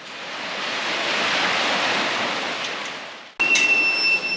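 River water rushing over a concrete weir, a steady churning rush that fades in and fades out again. About three and a half seconds in, it cuts off abruptly and gives way to other outdoor sound, with a steady high tone held for about a second.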